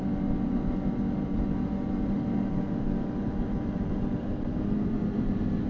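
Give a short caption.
Snowmobile engine running at a steady cruising speed, one steady drone that holds its pitch throughout.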